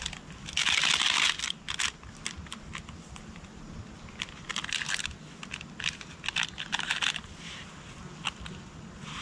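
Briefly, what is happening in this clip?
Camp cookware being handled: light metal clicks and knocks.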